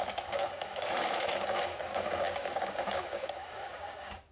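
Cordless drill turning a step drill bit through a sheet-metal panel, cutting the hole out to the next step size: a steady motor whine with the scraping chatter of the bit's cutting edge. It stops shortly before the end.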